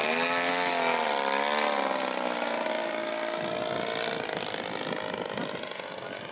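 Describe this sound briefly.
Engine and propeller of a radio-controlled Extra 330 SC aerobatic model plane in flight, its pitch rising and falling continuously as it manoeuvres.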